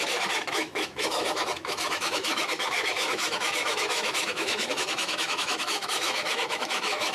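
Applicator tip of a bottle of Art Glitter glue scrubbing rapidly back and forth over cardstock, spreading a generous layer of glue, several scratchy strokes a second.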